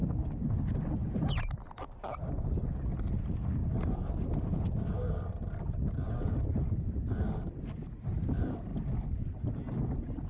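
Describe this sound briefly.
Heavy wind noise buffeting the microphone aboard a Sunfish sailing dinghy.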